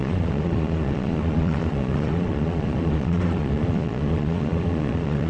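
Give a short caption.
Inside a Gillig low-floor city bus under way: a steady low engine and road rumble with a faint steady whine.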